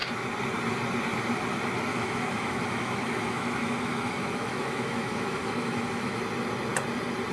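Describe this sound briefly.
Electric kettle heating up.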